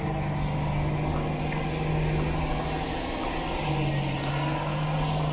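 A steady low motor hum, like an idling engine or a running machine, that drops out briefly about halfway through and then resumes.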